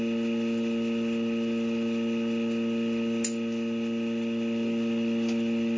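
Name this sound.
electrical hum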